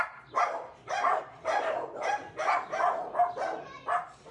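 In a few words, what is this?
dog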